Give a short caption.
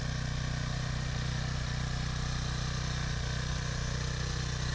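Briggs & Stratton 190cc single-cylinder engine on a pressure washer running steadily. Its freshly cleaned carburetor now keeps it running well, and the pump runs dry with no water flowing.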